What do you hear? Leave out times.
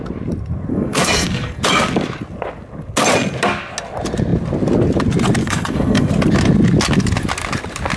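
Hurried footsteps on dirt.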